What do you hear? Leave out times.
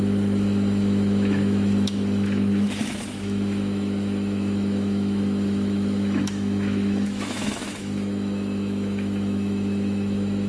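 Industrial sewing machine running with a steady, even hum.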